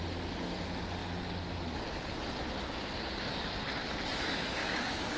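Steady rushing noise of wind and rain on the microphone while riding an e-bike through heavy rain. A low hum stops about one and a half seconds in.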